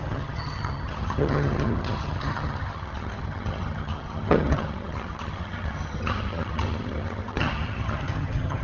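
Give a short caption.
Table tennis being played: quick, sharp clicks of the ball off bats and the table in rallies, with more ball clicks from other tables in the hall.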